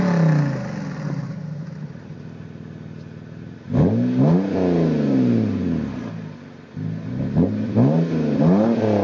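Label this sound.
car exhaust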